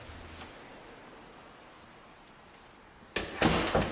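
A louvered closet door knocking and rattling as it is moved by hand: two sharp, loud knocks close together near the end, after a stretch of low room noise.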